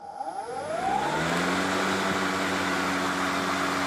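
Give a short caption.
Snapper 82-volt battery-powered push mower starting up.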